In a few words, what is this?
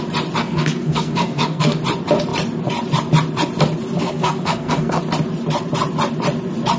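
scraping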